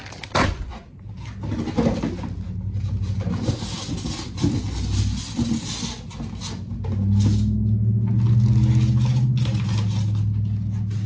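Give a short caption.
Cardboard box and packaging being handled and pulled apart: sharp knocks.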